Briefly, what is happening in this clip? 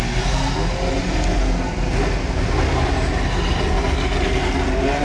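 Loud low rumble of several large-displacement engines at low revs: historic race cars passing close by and the supercar the sound is heard from. The engine pitch wavers up and down as throttles are blipped, harsh and distorted on a small phone microphone.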